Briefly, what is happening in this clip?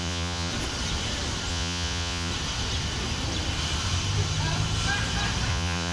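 Steady outdoor background noise: an even hiss with a low, uneven rumble, and faint voices in the distance.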